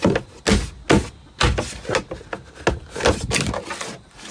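Plastic access panel on a Polaris General XP 1000 being pressed and snapped back into place by hand: an irregular run of sharp knocks and clicks, about a dozen in all.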